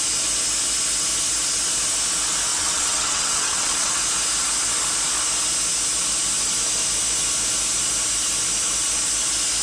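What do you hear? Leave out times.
Seaplane's turboprop engines running steadily as it taxis on the water, heard from inside the cabin as a loud, even hiss over a steady low hum.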